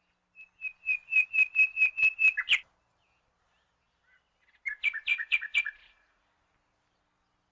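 A bird singing. There is a quick run of repeated high whistled notes, about four or five a second, for about two seconds. A second, shorter run of about five notes follows about two seconds later.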